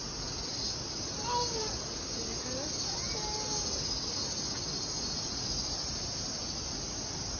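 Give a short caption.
Steady, high-pitched chorus of insects that does not let up.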